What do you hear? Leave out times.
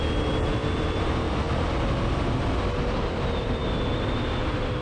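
Yamaha MT-07's parallel-twin engine running at a steady road-speed cruise, its pitch drifting gently up and down with small throttle changes, under heavy wind rush on the microphone.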